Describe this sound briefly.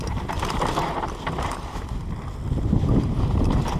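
Mountain bike riding fast down a dry dirt trail, heard from a GoPro on the rider: a rushing noise with tyres and bike clattering over rough ground.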